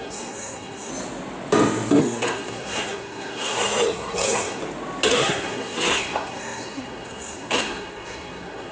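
A stainless steel pot knocking and scraping against a steel popsicle mould as chocolate mix is poured from it, with about four sharp metallic clanks that ring briefly, the first about one and a half seconds in.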